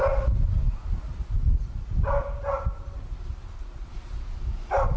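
A dog barking four times: one bark at the start, a quick pair about two seconds in, and one more near the end, over a steady low rumble.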